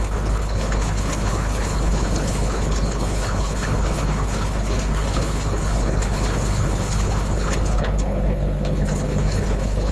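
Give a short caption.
Shrimp trawler's diesel engine running steadily: a low, even drone with a constant rush of noise over it.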